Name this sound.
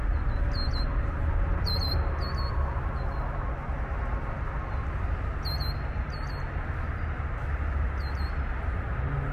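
bird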